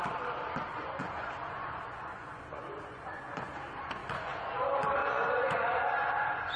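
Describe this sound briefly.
Volleyball bounced on a hard gym floor: a string of sharp, irregular thuds that echo in a large hall, mixed with players' voices.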